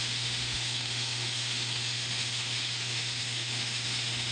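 Strip steaks searing in a cast-iron skillet over a gas burner at full heat, sizzling in a steady, loud hiss, the sign of a pan hot enough to sear rather than stew the meat. A steady low hum runs underneath.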